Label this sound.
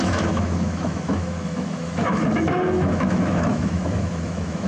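excavator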